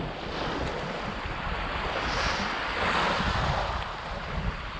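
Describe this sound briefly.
Small waves washing in and drawing back over a pebble beach.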